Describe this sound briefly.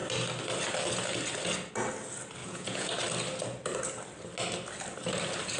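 Wire whisk stirring a thick corn, coconut milk, rice flour and sugar batter in a stainless steel bowl, the wires scraping and clinking against the metal in an uneven rhythm.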